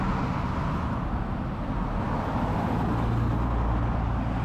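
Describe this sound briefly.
Road traffic: a steady rumble of cars and other vehicles, swelling several times as individual vehicles pass close by.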